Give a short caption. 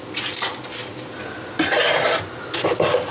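Kitchen knife scraping and tapping as squares of raw cracker dough are lifted from the countertop and laid on a parchment-lined baking sheet. A few short scrapes and light clicks come one by one, with quiet between them.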